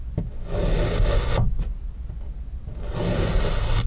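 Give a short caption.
A wavy crinkle-cut stainless steel knife slicing down through a block of kinetic sand, giving a crunchy, gritty scrape with each cut.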